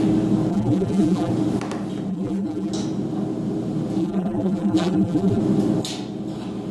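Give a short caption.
A low steady hum with a few held tones.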